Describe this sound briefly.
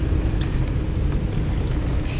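A car driving on a wet road, heard from inside the cabin: a steady low rumble of engine and tyres with road hiss, and a few faint clicks.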